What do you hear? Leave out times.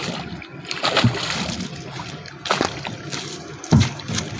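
Water sloshing, splashing and dripping as a gill net is hauled by hand out of a lake into a wooden boat.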